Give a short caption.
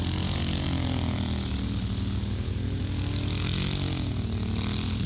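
Kawasaki KFX700 ATV's V-twin engine revving up and down as the quad spins donuts on sand, its pitch rising and falling again and again.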